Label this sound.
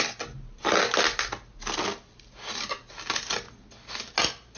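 sand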